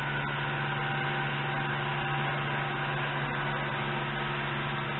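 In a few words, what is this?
hum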